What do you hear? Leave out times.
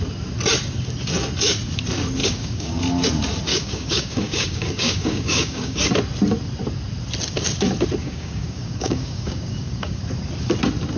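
Open wood fire burning bamboo, crackling with irregular sharp snaps and pops. A few faint low animal calls, like distant cattle lowing, come now and then.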